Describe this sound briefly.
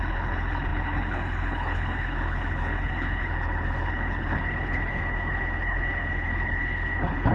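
Side-loader garbage truck running with a steady high whine from its hydraulics while the automated arm picks up and empties a wheelie bin.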